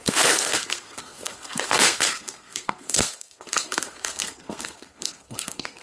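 Packaging crinkling and rustling in irregular bursts as a parcel is unpacked by hand, with one sharp knock about three seconds in.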